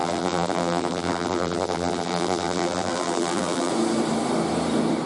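Northern class 150 Sprinter diesel multiple unit moving past along the platform, its underfloor diesel engines running with a steady low drone.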